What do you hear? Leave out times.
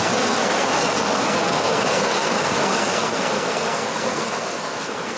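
A small stream rushing over rocks in a low cascade.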